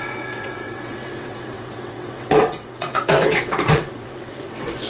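Stainless steel stockpot and steamer basket clanking as they are handled: a metal ring fades over the first second and a half, then a sharp clank about two and a half seconds in, followed by a quick run of knocks a second later.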